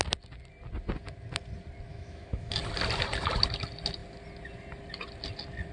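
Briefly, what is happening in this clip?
Shallow lake water sloshing and splashing around a person wading knee-deep.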